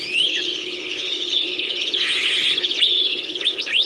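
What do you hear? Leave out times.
A chorus of many birds singing at once: dense, overlapping chirps and rapid trills, with a steady low drone underneath.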